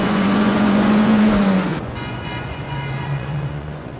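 Toyota Corolla Levin's four-cylinder engine driving at steady revs under loud road and wind noise, its note creeping up slightly. About two seconds in it cuts to a quieter, lower engine drone.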